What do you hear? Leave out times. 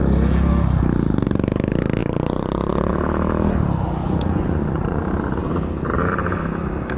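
Two-stroke scooter engine running under way, heard from the rider's seat.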